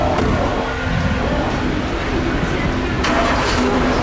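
A single sharp bang about half a second in as an electric scooter is brought down hard, over a steady background of street noise, followed by a brief rushing noise a little after three seconds.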